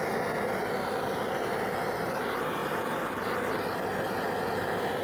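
Hand-held propane torch burning with a steady rushing noise as its flame preheats an aluminium sinker mold before the lead is poured. The owner thinks the propane cylinder feeding it is almost empty.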